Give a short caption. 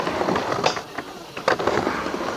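Skateboard wheels rolling on a wooden mini ramp.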